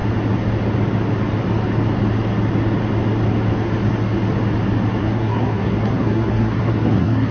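A steady low electrical hum with a faint hiss, unchanging throughout.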